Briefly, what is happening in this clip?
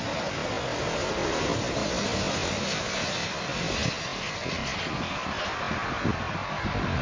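Airbus A350's Rolls-Royce Trent XWB turbofans on final approach flying low past: a steady jet roar.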